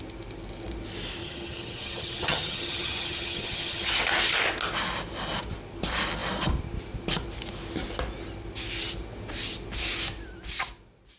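A flat card rubbing and scraping across an iPad Pro's glass screen: a steady hissing scrape at first, then a series of short, sharp swipes and taps that stop abruptly near the end.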